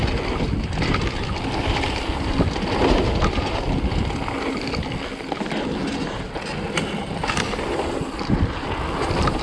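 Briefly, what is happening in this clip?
Mountain bike riding fast down a trail: wind rushing over the microphone, with tyre rumble and rattles and knocks from rough ground.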